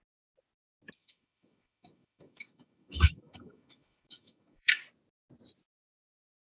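Irregular clicking and tapping, with two louder knocks about three and four and a half seconds in.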